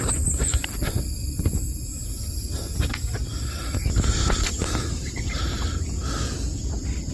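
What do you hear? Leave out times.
Insects keeping up a steady high buzz.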